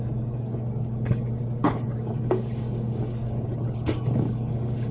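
Steady low hum under a few light taps and clicks as an empty cardboard trading-card box and its insert are handled and set aside.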